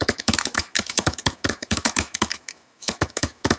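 Typing on a computer keyboard: a run of quick key clicks as words are typed, with a short pause a little before three seconds in.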